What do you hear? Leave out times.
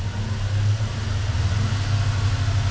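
Valve seat cutting machine running with its cutter turning in an exhaust valve seat of a Peugeot 205 GTI aluminium cylinder head, a steady low hum. The seat is being recut because it was slightly out of true on one corner.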